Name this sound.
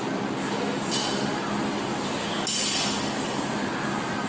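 gym equipment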